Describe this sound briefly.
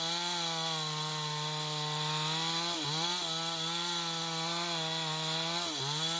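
Chainsaw running at high revs while cutting through timber.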